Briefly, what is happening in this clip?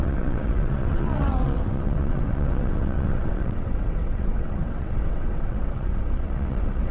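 Steady road and engine noise of a car driving on a highway.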